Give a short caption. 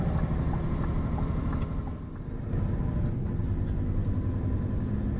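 Scania R520's V8 diesel engine heard from inside the cab while the truck is driven, running steadily under load.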